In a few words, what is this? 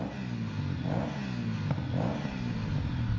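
engine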